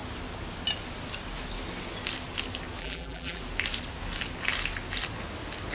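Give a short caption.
Chopsticks mixing sauced instant ramen noodles with their toppings in a ceramic bowl. Irregular light clicks and taps of the chopsticks against the bowl come with short soft sounds of noodles being tossed.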